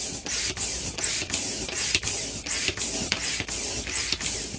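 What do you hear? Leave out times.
Electric air pump running, blowing air through a hose into the inflatable ATV's vinyl wheels, with a low hum under a rapid, uneven scratchy crackle.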